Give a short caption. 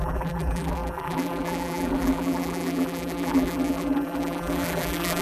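Cadillac CTS-V race car's V8 heard from inside the car while lapping.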